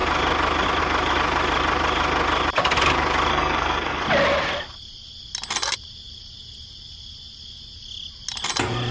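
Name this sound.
motor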